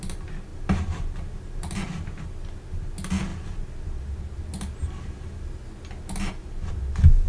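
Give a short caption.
Computer keyboard and mouse clicking: scattered single clicks.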